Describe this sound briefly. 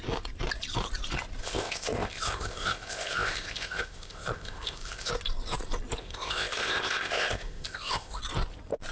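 Thin, hard balloon ice being bitten and chewed, a dense run of rapid, crisp crunches and cracks.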